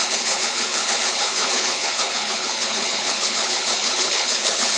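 Steam locomotive sound running on: a steady hiss with a fast, faint, even beat, starting to fade near the end.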